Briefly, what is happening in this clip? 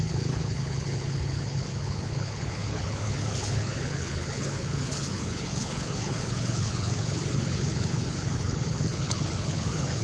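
Steady low rumble of motor traffic.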